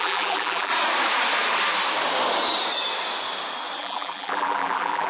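Jet aircraft engine noise, loud and steady, with a faint falling whine about halfway through; it starts abruptly and steps up again near the end.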